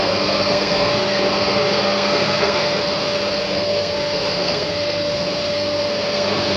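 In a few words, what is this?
washing machine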